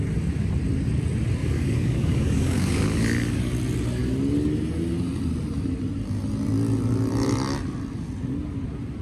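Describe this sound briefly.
City street traffic passing close by: motorcycle and car engines running and revving, their pitch rising and falling as they go past.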